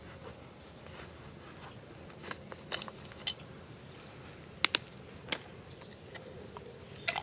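Scattered sharp snaps and crackles of dry leaves and twigs underfoot as a person shifts on the forest floor, the loudest pair about four and a half seconds in, over a steady high insect drone.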